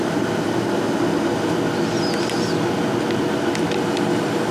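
Steady low background hum, like a fan or air-conditioning unit running, with a few faint clicks.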